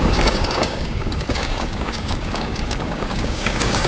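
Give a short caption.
Enduro mountain bike descending a steep, rough trail: a continuous clatter and rattle of chain, suspension and tyres over rocks and roots, with many sharp knocks, over a steady rush of noise.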